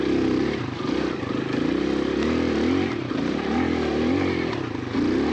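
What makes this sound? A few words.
dirt bike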